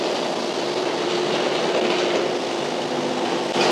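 Kubota mini excavator's diesel engine running steadily under load with a constant hum, its tracks rolling as the dozer blade pushes a pile of sand.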